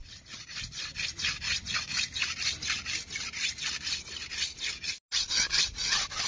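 A steel machete blade being sharpened on a wet rock: a fast, steady run of grating strokes, about four a second, broken for an instant about three-quarters of the way through.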